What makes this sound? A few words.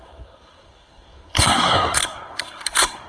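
shotgun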